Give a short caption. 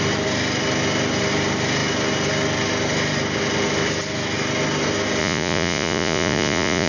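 IPSO 25 lb commercial front-loading washing machine running a hot wash: a steady motor hum, with water and suds churning in the turning drum.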